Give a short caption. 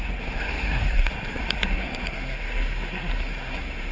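Go-kart motor running at speed on a track, its pitch rising and falling again and again as the kart speeds up on the straights and slows for the corners. Wind and vibration buffet the kart-mounted camera's microphone with a deep rumble.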